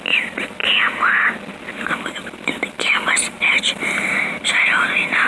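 A person whispering in short breathy phrases, with a few small clicks.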